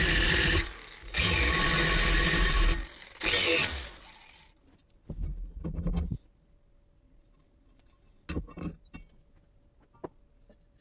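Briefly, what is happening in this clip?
Angle grinder with a wire brush wheel scrubbing rust off a steel spade blade, run in several bursts with short pauses.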